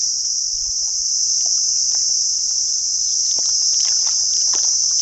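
Steady, high-pitched insect chorus. From about halfway through, a run of short wet splats and clicks as bare feet tread across soft mud while the wet cast net is carried.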